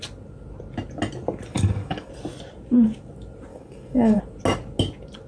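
Fork and wooden chopsticks clicking and scraping against plates as noodles are eaten, in scattered light clicks with a sharp clink about four and a half seconds in. Twice a short vocal sound, the louder about three seconds in.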